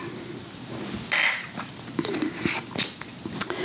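Light kitchen handling sounds as a measuring cup and a glass vinegar bottle are moved about over a countertop: a brief hiss about a second in, then a few scattered light clicks and taps.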